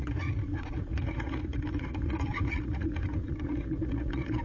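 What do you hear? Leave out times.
Sound picked up inside a GoPro's waterproof housing as it is hauled up on a line: first a muffled, steady low hum underwater.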